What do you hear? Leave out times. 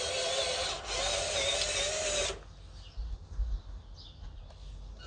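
Electric drive motor and gearbox of a radio-controlled model truck whining in repeated stop-start bursts as the throttle is worked.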